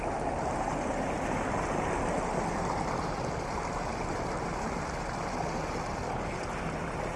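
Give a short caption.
Steady sound of water spilling over a low concrete weir into a pool.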